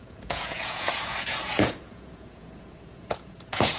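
Cat scampering on a tiled floor: a few sharp knocks and thuds, the loudest just under two seconds in and another near the end, with a rush of noise lasting about a second and a half just before the first loud one.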